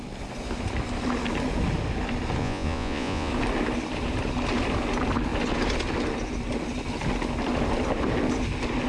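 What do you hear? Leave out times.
Mountain bike running fast down a rough trail: steady wind rush over the camera microphone, with tyre roar and the clatter of the bike over rough ground.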